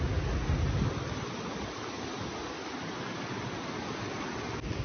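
Swollen, fast-flowing floodwater of a stream rushing under a bridge: a steady rushing noise, with a low rumble in the first second or so.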